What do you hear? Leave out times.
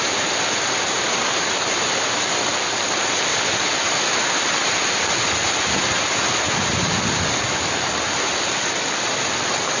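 Steady, even rushing noise, like heavy rain, with a few faint low thumps.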